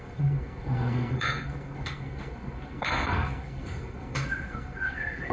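Spoons and a ladle clinking and scraping against ceramic bowls and a pot while curry is served, a few separate clinks with the loudest about three seconds in.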